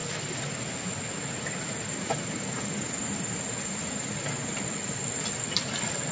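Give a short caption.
Insects chirring outdoors, one steady high-pitched tone over an even background hiss, with a few faint clicks.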